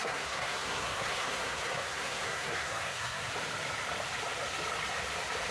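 Steady, faint hiss of background noise with no distinct events.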